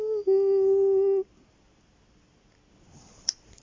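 A child's voice humming two held notes: a short one, then a longer, slightly lower one, together lasting about a second and a half.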